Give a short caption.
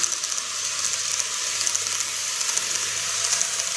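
N-gauge model trains running on the layout's track: the small motors and wheels make a steady, high hissing whir.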